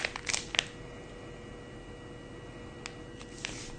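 Clear plastic bag crinkling as it is handled and opened during the first second, then quiet room tone with a few faint crackles near the end.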